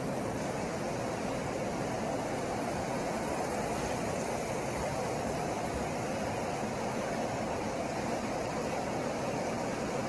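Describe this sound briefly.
Steady rushing ambience of an indoor swimming pool hall, like running water, with no distinct events.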